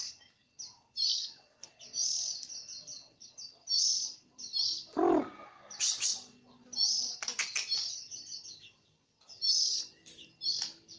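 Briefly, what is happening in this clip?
White-rumped shama singing loud, rapid bursts of high twittering phrases in a canary-like run.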